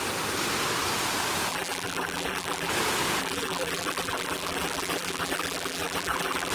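Steady rush of a fast-flowing, monsoon-swollen stream running over rocks, a continuous even noise with no break. The flow is strong, the current heavy enough to make crossing risky.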